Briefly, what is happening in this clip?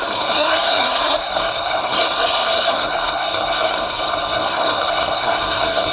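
Luiton LT-298 CB radio's speaker hissing with steady static on an empty channel, no transmission coming through.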